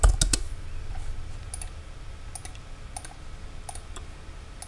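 Computer keyboard keystrokes in a quick run at the start, then a handful of scattered single clicks over a faint low hum.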